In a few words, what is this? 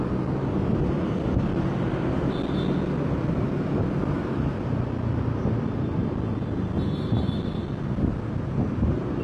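traffic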